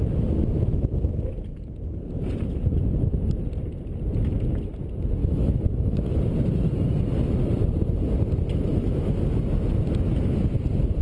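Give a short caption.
Wind buffeting a helmet-mounted camera's microphone as a mountain bike is ridden fast down a dirt trail.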